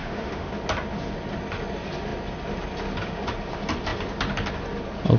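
Computer keyboard being typed on: faint, irregular key clicks.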